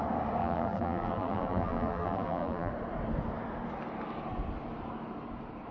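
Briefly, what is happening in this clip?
Engine noise of a passing motor vehicle, a steady hum that slowly fades as it draws away.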